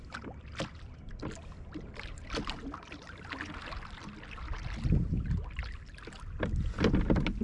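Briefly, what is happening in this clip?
Oars being rowed in the oarlocks of a small rowing dinghy: repeated knocks and clunks with water sounds at each stroke.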